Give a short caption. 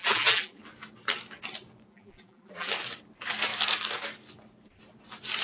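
Thin Bible pages being turned by hand.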